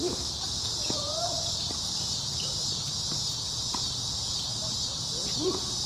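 Steady high-pitched chorus of crickets, with a few faint pops of tennis balls being hit on the courts and a few short squeaks.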